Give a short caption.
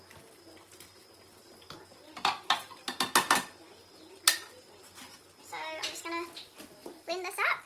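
A metal ladle clinking and knocking against a stockpot and a blender jug as boiled vegetables are scooped across.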